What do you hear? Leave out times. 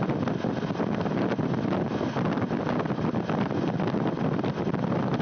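Loud, steady wind rush buffeting the microphone of a motorcycle riding at speed, with road and engine noise underneath.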